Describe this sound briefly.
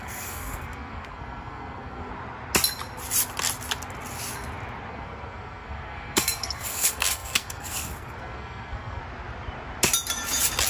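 Daisy Red Ryder lever-action BB gun being cocked and fired over and over, with sharp metallic clinks of BBs striking metal spinner targets.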